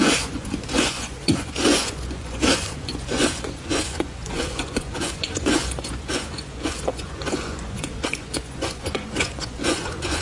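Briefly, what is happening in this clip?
Close-up crunching and chewing of matcha ice: a dense, irregular run of sharp crunches as the ice is bitten and chewed.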